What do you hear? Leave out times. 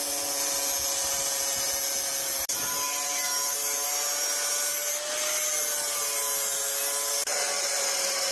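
Angle grinder with a thin cut-off disc cutting through a steel saw blade: a steady motor whine under a loud hissing grind of disc on steel, the pitch sagging slightly a few times as the disc bites.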